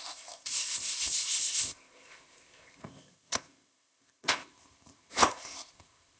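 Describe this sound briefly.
Tap water running hard into a pot in a stainless-steel sink.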